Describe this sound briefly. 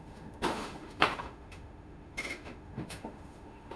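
A person chewing French fries close to the microphone, with irregular mouth clicks and smacks.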